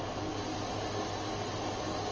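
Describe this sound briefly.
Manual metal lathe running while turning a steel workpiece, a steady machine hum with a faint whine.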